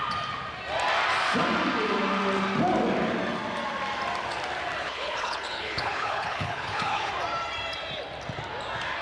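Indoor basketball game in play: voices shouting across the gym, loudest about one and a half seconds in, with a basketball bouncing on the hardwood court and sneakers squeaking.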